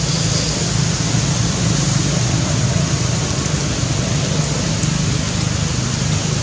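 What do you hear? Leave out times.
Steady low rumbling background noise with a hiss over it and no distinct events.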